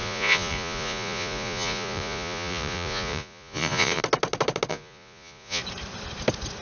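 Hammer tapping a snap-setting tool to set a metal snap in leather: a rapid run of about fifteen light, evenly spaced strikes lasting just over a second, about halfway in. A single sharp click comes a little before and again after it.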